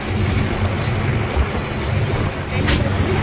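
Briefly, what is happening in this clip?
Steady low rumble of a moving road vehicle's engine and tyres, heard from inside as it drives.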